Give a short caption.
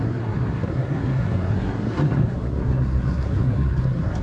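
Engine running steadily with a low hum.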